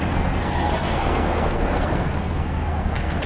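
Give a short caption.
Road traffic going past close by: motor vehicles passing with a steady engine drone underneath.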